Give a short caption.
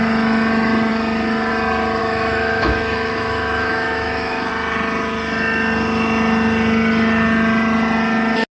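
Hydraulic baler's power unit running with a steady hum.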